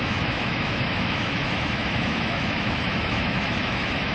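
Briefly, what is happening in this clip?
Steady roar of river whitewater rapids: a big breaking wave and churning foam.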